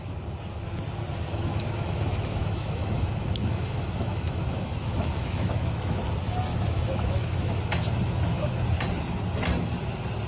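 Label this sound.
excavator engine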